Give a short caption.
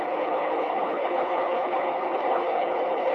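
Sound decoder of a model V60 diesel shunting locomotive playing a steady diesel idle through the locomotive's small loudspeaker.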